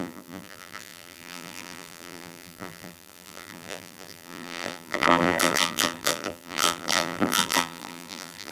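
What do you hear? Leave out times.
Ratchet strap being tightened by hand around a glued-up stave drum. First a rustling scrape of the webbing being pulled through.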